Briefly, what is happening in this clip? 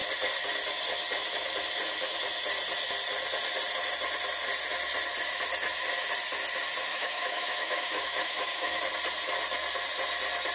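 Drive mechanism of a tinplate model paddle steamer running, turning the brass paddle-wheel shaft with a steady, unbroken mechanical whirr.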